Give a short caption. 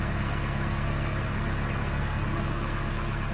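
JCB 3DX backhoe loader's 4.8-litre JCB 448 naturally aspirated four-cylinder diesel idling steadily, heard from inside the cab.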